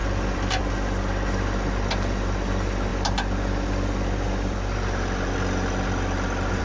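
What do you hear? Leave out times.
John Deere 1025R sub-compact tractor's three-cylinder diesel engine running steadily.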